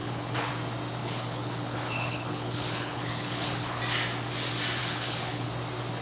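CNC carbide saw-blade grinder running with oil-flood coolant: a steady motor hum under repeated hissing rushes of oil spraying over the grinding wheel and blade, heaviest from about two and a half to five seconds in. A brief high ring sounds a little past one and a half seconds in.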